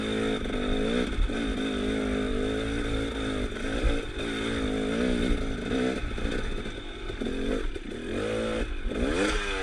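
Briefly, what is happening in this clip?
Dirt bike engine revving up and down over and over as it rides a rough, rocky trail.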